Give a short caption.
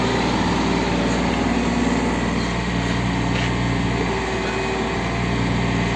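Komatsu mini excavator's diesel engine running steadily under hydraulic load as the machine levers itself with its boom and climbs on its tracks onto a dump truck's tilted bed, the hum shifting in pitch now and then as the controls are worked.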